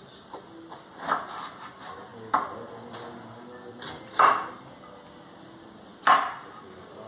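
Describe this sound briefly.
Kitchen knife cutting a bell pepper on a wooden cutting board.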